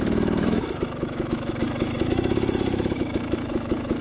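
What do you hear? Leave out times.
Off-road dirt bike engine running as the bike climbs a rough trail, its revs rising and falling.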